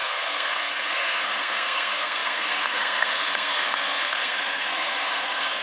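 Turbine-powered RC scale Super Puma model helicopter running on the ground: a steady high turbine whine over a dense rushing hiss, with the rotors still turning after touchdown.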